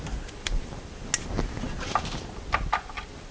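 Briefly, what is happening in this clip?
Irregular sharp metallic clicks and taps, about seven in all, from hands and tools working on the timing cover bolts under a VW engine.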